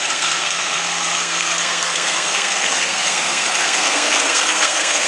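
Automatic oral-liquid filling and ROPP capping machine running: a steady mechanical whir with light, rapid clicking of its moving parts.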